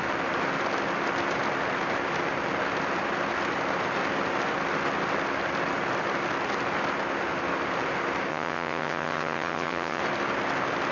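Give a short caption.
Kolb ultralight's engine and pusher propeller running at a steady cruise setting, an even drone with no change in pitch, mixed with rushing airflow over the wing-mounted camera.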